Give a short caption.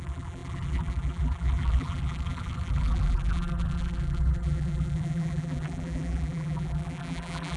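Audi RS4 Avant's 4.2-litre V8 through an Armytrix valved cat-back exhaust with the valves closed.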